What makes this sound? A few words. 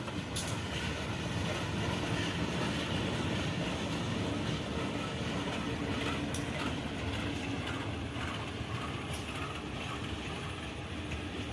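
locomotive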